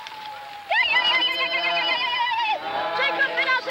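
Loud raised human voice in long, held, slightly wavering tones, starting suddenly about a second in after a quieter stretch.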